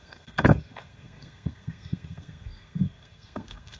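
Several separate knocks on a thick wooden chopping board as a head of broccoli is handled and cut with a kitchen knife; the loudest comes about half a second in.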